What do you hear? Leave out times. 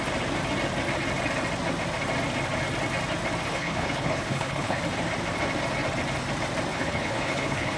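Tow-behind concrete mixer running steadily, its drum turning and churning wet concrete.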